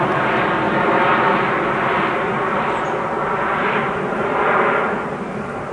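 Jet engines of a DHL Boeing 757-200 climbing away after takeoff: a steady roar that fades as the aircraft recedes, with slow wavering swells in the sound.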